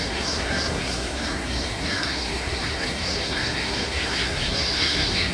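Birds calling in a dense run of short, high chirps over steady low background noise.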